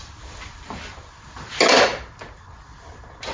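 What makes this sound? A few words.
ratchet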